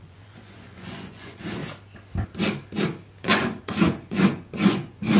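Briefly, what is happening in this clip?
Surform rasp shaving the cut edge of plasterboard along an arch, a run of scraping strokes.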